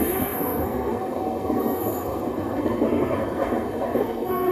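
Passenger train wheels running on the rails through a curve, heard from an open coach door: a steady rumble with high-pitched wheel squeal near the start and again about two seconds in.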